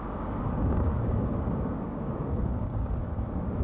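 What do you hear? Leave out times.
Steady road noise of a car being driven at speed: tyres on the road and the engine running.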